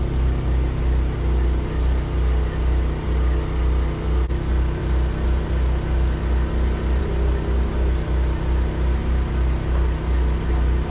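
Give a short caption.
Diesel engine of a Kenworth T800 tractor, a straight-piped Detroit Series 60, running with a regular pulsing beat.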